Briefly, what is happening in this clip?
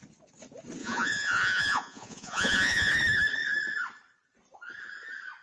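A woman screaming in fright: four long, high-pitched screams, the first two loudest and longest, the last two shorter and quieter.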